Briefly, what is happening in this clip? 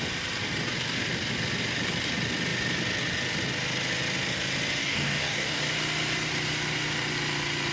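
Buell motorcycle's engine running under way, its pitch rising and falling several times with the throttle through the curves, over a steady rush of wind and road noise on the bike-mounted microphone.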